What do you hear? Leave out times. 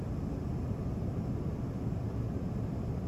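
Airbus A350-900 cabin noise in flight: a steady, even low rumble and rush of airflow and engines heard from inside the passenger cabin.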